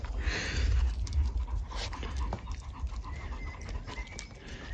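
Puppies playing and tussling together: panting and snuffling with light scuffling, and a couple of faint high squeaks from about three seconds in.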